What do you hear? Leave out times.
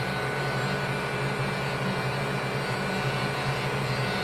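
Electric heat gun running steadily, a constant whir and rush of air, played over acrylic paint on a plastic gauntlet to make the paint bubble up into a rough texture.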